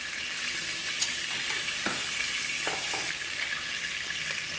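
Food frying in hot oil in a pot on the stove: a steady sizzling hiss, with a few light clicks about one, two and three seconds in.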